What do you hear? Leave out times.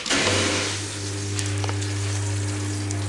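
Small submersible aquarium filter pump switched on under water.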